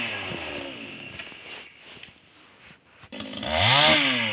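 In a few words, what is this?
chainsaw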